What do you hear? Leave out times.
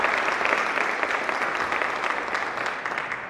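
Audience applauding.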